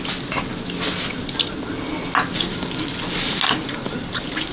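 Cutlery clicking and clinking against a dish while the salad dressing is tasted: a few light taps, a sharper click a little after two seconds, and one sharp, ringing clink about three and a half seconds in.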